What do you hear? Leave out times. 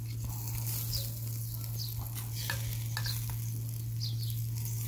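Pork belly and chicken sizzling on a charcoal grill grate, with many small crackling pops scattered throughout. A steady low hum runs underneath.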